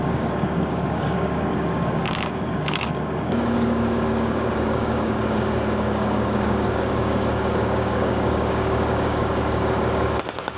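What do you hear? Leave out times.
Tracked armoured personnel carrier's diesel engine running steadily, with a steady engine whine.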